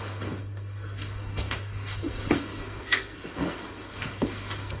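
Irregular footsteps and light knocks in a small room, roughly one every half second to second, the sharpest a click about three seconds in, over a steady low hum.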